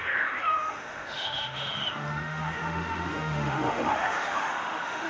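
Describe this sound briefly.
Street traffic: a pickup truck drives past close by.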